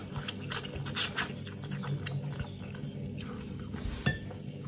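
Someone eating a bowl of vegetable ramen: soft chewing, with light clicks of cutlery against the dish and one sharper click near the end.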